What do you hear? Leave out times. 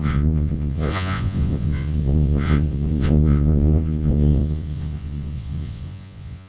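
Wind buffeting the microphone in gusty low rumbles.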